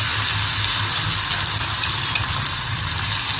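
Green chilli, ginger and garlic paste sizzling in hot oil in a non-stick kadhai: a steady hiss that starts abruptly as the paste drops in, with a few small pops.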